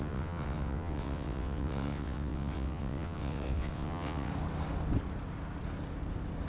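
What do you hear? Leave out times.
Street traffic going by: a steady rumble of engines and tyres.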